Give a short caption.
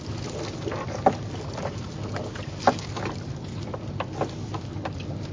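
Wet gill net being hauled by hand over the side of a wooden boat, water pouring and dripping off the mesh with scattered splashes and small knocks, over a steady low hum.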